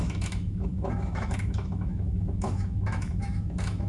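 An 8 mm socket tool turning a screw loose from the plastic wheel-well liner, giving a dozen or so short, irregular clicks over a steady low hum.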